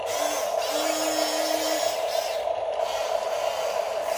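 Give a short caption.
Electric gear motors of a Huina 1569 RC bulldozer whining steadily as it drives its tracks and blade, with a lower motor hum cutting in and out several times. Gritty scraping of sand and pebbles under the blade and tracks runs underneath.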